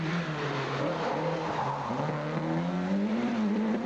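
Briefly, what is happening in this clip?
Two-litre rally kit car's engine revving hard at full stage pace, its pitch climbing and dropping again and again through gear changes and lifts.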